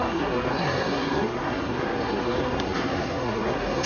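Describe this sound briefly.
Tri-Rail diesel commuter train pulling out of a station.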